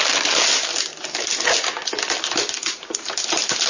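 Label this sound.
plastic bag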